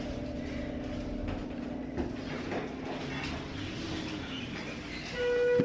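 Hotel elevator car running, with a steady hum and rumble, then a single loud chime near the end as it arrives at the floor.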